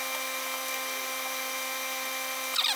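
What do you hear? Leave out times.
Large tailor's shears snipping through a mink coat's satin lining in three short spells.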